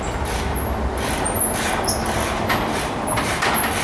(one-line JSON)
{"title": "Rummelsburg, Berlin, Germany - Taking down scaffolding from building", "date": "2017-03-25 12:10:00", "description": "A beautiful spring day in Lichtenberg. Builders remove some scaffolding that was on a building to enable it to be painted. Recorded with Zoom h4 and wind-protection.", "latitude": "52.51", "longitude": "13.50", "altitude": "38", "timezone": "Europe/Berlin"}